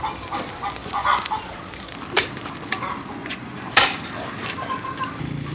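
Chickens clucking, then two sharp clicks about a second and a half apart, the second the louder.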